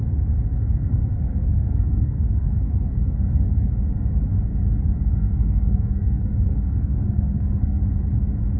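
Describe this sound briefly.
Steady low rumble of a container ship under way, its engine and machinery droning with a constant hum.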